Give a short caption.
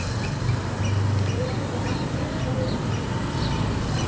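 Outdoor background.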